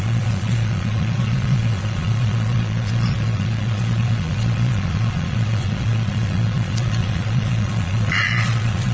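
A steady low motor hum, like an engine idling, holding one pitch throughout, with a brief higher-pitched sound near the end.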